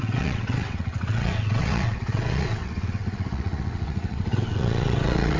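Yezdi Adventure motorcycle's single-cylinder engine revving up and falling back in repeated throttle surges on a rough off-road trail, with clattering and knocks from the bike over the uneven ground.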